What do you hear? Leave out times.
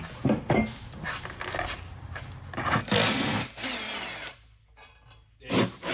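Clicks, knocks and scrapes of hand tools and metal fittings as aftermarket fuel lines are taken off the underside of a car.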